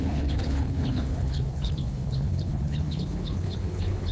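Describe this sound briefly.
Outdoor background: a low, uneven rumble with a few faint bird chirps.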